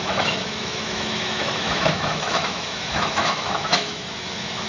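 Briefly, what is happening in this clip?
Hitachi hydraulic excavator's diesel engine running steadily as the machine swings and digs.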